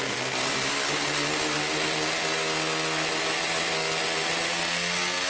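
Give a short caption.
Jawa motorcycle engine idling unevenly.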